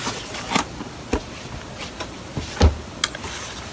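Cardboard box of airbrush paint bottles being handled: light rustles and knocks, then one heavier thump about two and a half seconds in, followed by a sharp click.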